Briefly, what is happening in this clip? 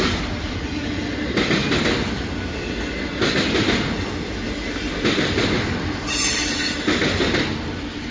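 Norfolk Southern intermodal freight train passing close by: a steady rumble of cars with repeated clacks from the wheels.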